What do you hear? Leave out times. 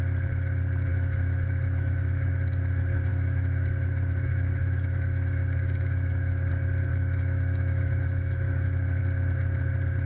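Evinrude E-TEC G2 150 HO outboard, a direct-injection two-stroke V6, running steadily under way with the boat on the plane. It holds a constant engine pitch, with no revving up or down.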